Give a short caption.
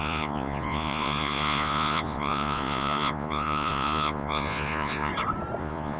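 Peregrine falcon chicks begging for food.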